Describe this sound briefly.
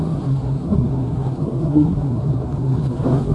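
Rain falling on a Renault Zoe electric car, heard from inside the cabin, over a steady low hum from the moving car, with scattered faint ticks of drops.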